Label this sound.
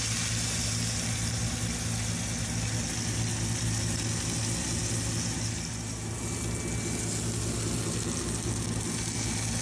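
frying food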